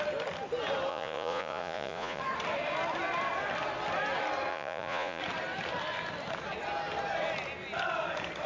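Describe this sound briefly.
Many overlapping voices shouting and calling without clear words at an outdoor football match: players, coaches and supporters.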